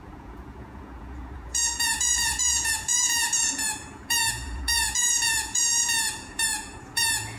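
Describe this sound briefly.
Squeaky ball toy squeaked over and over as a Shih Tzu puppy chews it: runs of short, high squeaks.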